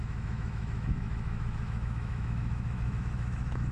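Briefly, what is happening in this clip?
Scania 143M 500's 14-litre V8 diesel running on the road, heard from a following car.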